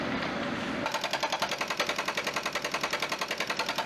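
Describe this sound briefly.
Heavy diesel construction machinery running at a work site.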